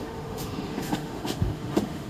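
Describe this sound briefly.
Light handling noise at a repair bench.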